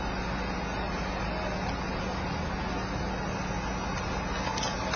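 Steady street traffic noise with a constant low hum, heard through a surveillance camera's microphone, with a few faint clicks in the last second and a half.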